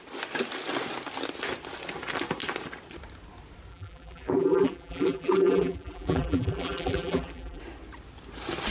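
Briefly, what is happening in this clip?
Bubble wrap and plastic packaging crinkling and rustling in irregular bursts as groceries are pulled out of a cardboard box, with several sharp knocks from tubs and packets being handled.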